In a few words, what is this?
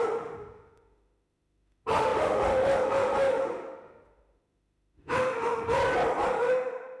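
dog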